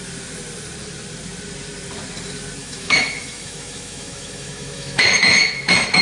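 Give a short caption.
JCB tracked excavator's diesel engine running steadily while the machine works on a concrete building, with sharp ringing metallic clanks.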